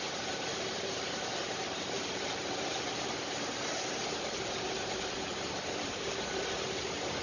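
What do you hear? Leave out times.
Concrete-cutting saw equipment running steadily: a constant machine drone holding a few steady tones.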